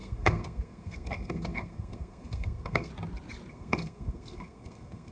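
Metal spoon stirring liquid in a thin plastic cup, giving faint, irregular light clicks as it knocks against the cup's sides and bottom.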